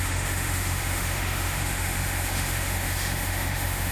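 Tractor-driven paddy thresher running steadily while paddy is fed in: a steady low engine hum with a constant rushing noise over it.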